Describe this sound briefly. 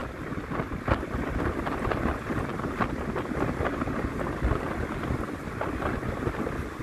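Moving bus: wind rushing and buffeting at the side window over the engine and road noise, with scattered rattles and knocks.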